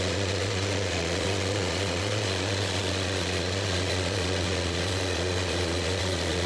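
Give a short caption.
2021 Honda CBR650R's inline-four engine running steadily on the move.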